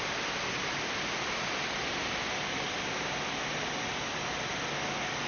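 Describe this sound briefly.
Large CNC roll-turning lathe running as it cuts a steel roll: a steady, even hiss of machine and cutting noise with no distinct rhythm or breaks.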